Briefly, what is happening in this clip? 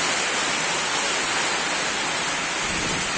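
Heavy rain pouring down in a windy storm, a loud, even hiss throughout.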